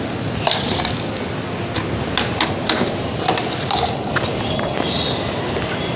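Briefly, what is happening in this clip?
Hard plastic packaging clattering and clicking as a can-shaped toy package is opened and its parts handled.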